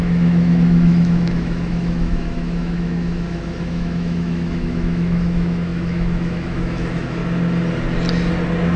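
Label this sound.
hum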